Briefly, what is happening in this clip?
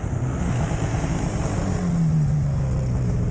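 Snowmobile engine under way.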